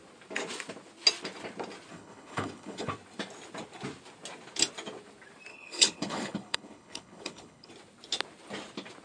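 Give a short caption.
Irregular clicks, knocks and rustling of boxes, boards and tools being moved about on cluttered garage shelves.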